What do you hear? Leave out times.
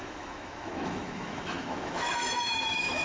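Railway brake van and its locomotive moving slowly along the track.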